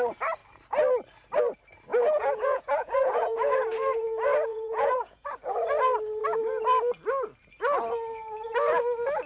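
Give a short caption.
A pack of boar hounds baying at a wild boar hidden in thick scrub.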